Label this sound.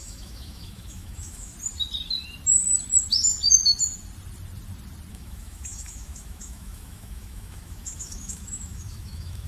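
bird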